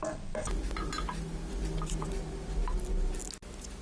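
A spoon scooping thick zucchini purée from an enamel pot into a glass jar: scattered knocks and clinks of the spoon against pot and jar, with soft squishing of the purée. The sound cuts off abruptly shortly before the end.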